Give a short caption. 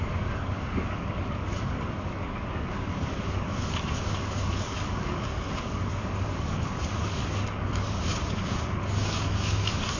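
Cabin noise inside a Renfe AVE Class 102 (Talgo 350) high-speed train running at speed: a steady low hum and rumble under an even rush of air and track noise.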